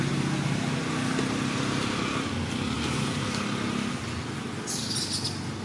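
A motor engine running steadily with a low hum that fades about four seconds in, followed by two short bursts of hiss.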